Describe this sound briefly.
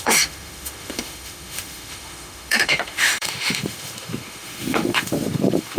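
Cleaver slicing raw fish on a wooden chopping board.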